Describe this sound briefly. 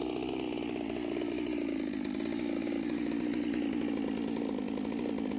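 G466 two-stroke chainsaw idling out of the cut.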